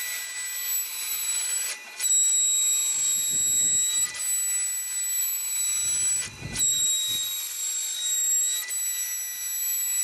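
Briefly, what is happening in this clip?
CNC router spindle running, a steady high-pitched whine broken by several short gaps.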